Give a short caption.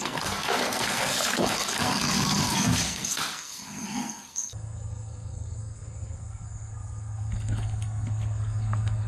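Water splashing and sloshing in a bathtub, with sharp knocks, as a cat goes into the water.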